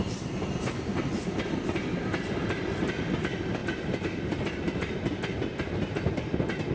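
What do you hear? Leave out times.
Steam-hauled train.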